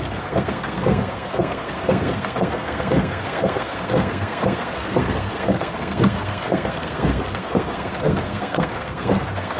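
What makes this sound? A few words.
noise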